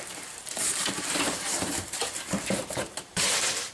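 Packing material being handled: plastic air-filled packing bags crinkling and cardboard rustling, with scattered knocks as a hard plastic tool case is lifted out of the box, and a louder rush of rustling about three and a half seconds in.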